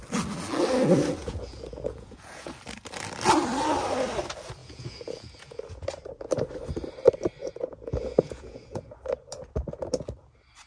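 Soft camo carry bag rustling and crinkling as it is handled and packed, with scrapes and small knocks and clicks. It goes quiet briefly near the end.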